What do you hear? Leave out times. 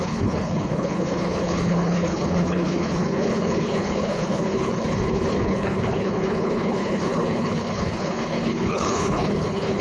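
A steady engine-like drone whose pitch wanders slowly up and down.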